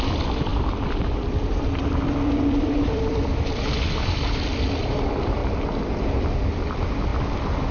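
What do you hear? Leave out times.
Mountain bike's knobby off-road tyres humming on wet asphalt at speed: a steady two-tone drone that drifts a little with speed, over wind rushing on the microphone.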